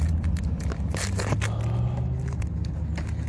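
A foil Magic: The Gathering set booster pack being torn open and its wrapper crinkled, in a run of short crackles that are thickest about halfway through. A low steady rumble runs underneath.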